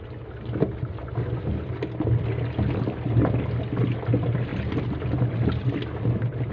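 Water sloshing and splashing as a hand swirls cleaning solution around inside the tub of a top-loading washing machine.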